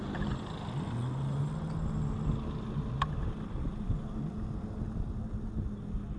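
A motor engine running, its pitch dipping and rising, over wind rumble on the microphone. A single sharp click comes a little after two and a half seconds in.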